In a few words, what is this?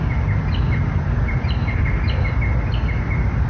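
chirping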